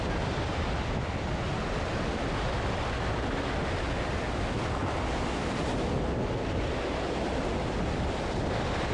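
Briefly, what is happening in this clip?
Ocean surf washing onto a sandy beach.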